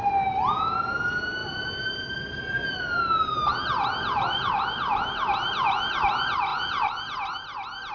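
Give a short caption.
Emergency vehicle siren sounding.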